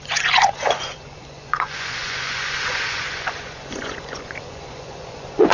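Champagne being poured into a glass, then fizzing with a steady hiss and small clicks. Near the end comes a sudden loud splash of a body falling face-down into hot-tub water.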